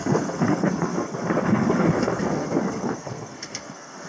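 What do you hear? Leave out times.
Inside a sailing yacht's cabin while under way: a low hiss with scattered clicks and short squeaking creaks as the boat works in a gentle sea.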